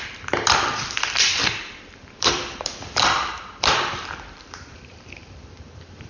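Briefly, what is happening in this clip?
Hands squishing and kneading glossy slime, with sharp pops and crackles as trapped air pockets burst.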